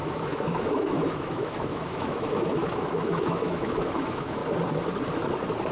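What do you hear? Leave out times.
Shallow rocky stream trickling and rushing steadily.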